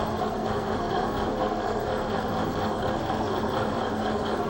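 Diesel engine of a Shimabara Railway KiHa 22-type railcar idling steadily at a standstill, with an even, rapid beat.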